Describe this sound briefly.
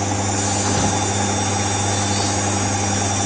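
Front-loading washing machine running with a steady low motor hum.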